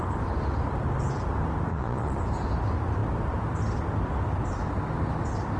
Contención Island Day 6 inner northeast - Walking to the sounds of Contención Island Day 6 Sunday January 10th
The Drive Moor Crescent Moorfield Lodore Road
Stood back from the edge of open grass
still
I am not obvious
a dog noses by then sees me
and freezes
then barks
to be chastised by its owner
England, United Kingdom, January 2021